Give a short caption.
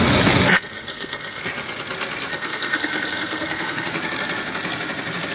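Electric motor and chain drive of a bamboo quad bike whirring as it rides around, geared down through a bicycle cassette.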